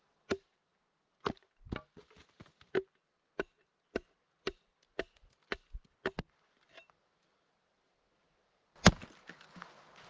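Sharp blows of a hand tool on deadwood, about fifteen strikes over six seconds at an uneven pace. After a pause comes one louder blow, then rustling.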